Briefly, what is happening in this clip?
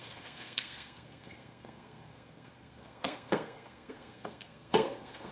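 A box of parts being unpacked by hand.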